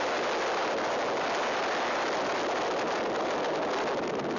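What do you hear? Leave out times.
Wind blasting over a helmet-mounted camera's microphone: gusts at the open aircraft door.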